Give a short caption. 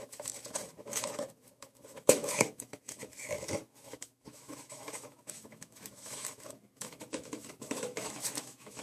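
Fingernails tapping and scratching on a cardboard perfume box: quick, irregular taps.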